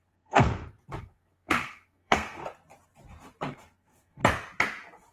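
The hard plastic carry case of a Stanley 201-piece mechanics tool set being handled and turned over: a series of sharp clunks and clacks, about eight in all, unevenly spaced.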